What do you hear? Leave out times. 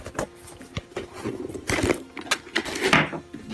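Handling noises from a leather bag with a metal chain strap as it is moved about and set on a hard countertop.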